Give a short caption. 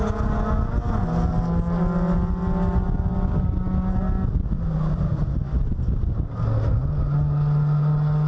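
Race car engine heard from inside the cockpit, pulling hard at high revs. The engine note steps down and back up several times through the run as gears are changed and the car brakes and accelerates.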